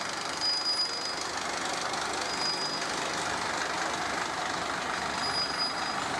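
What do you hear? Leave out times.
Heavy rain drumming steadily on an umbrella, with a fire engine running close by; a thin high beep sounds briefly now and then.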